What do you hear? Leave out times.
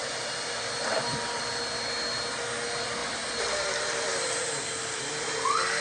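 Bissell PowerForce Compact upright vacuum running steadily over a rug, with a steady motor whine over its airflow hiss.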